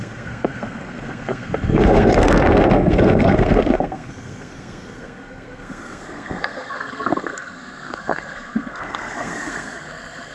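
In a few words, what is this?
scuba bubbles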